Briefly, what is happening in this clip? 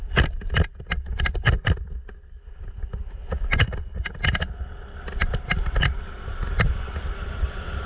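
Mountain bike riding fast down a rough dirt trail, heard from a camera mounted on the bike or rider: frequent sharp knocks and rattles as it goes over bumps, over a steady low rumble of tyres and wind.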